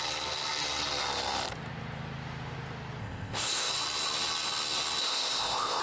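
Cordless power driver with a socket extension running down bolts on a convertible top frame, in two spells: the first stops just under two seconds in, the second starts about a second and a half later and runs for nearly three seconds, each with a steady high whine.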